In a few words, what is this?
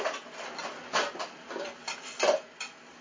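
cutlery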